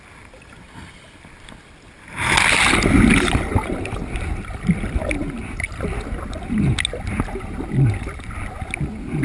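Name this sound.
underwater swimming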